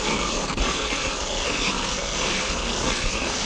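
Wind rushing over the microphone: a steady, unbroken noise with a low rumble beneath it.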